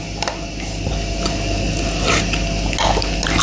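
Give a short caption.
A person chewing food close to the microphone: faint, irregular wet mouth clicks and smacks.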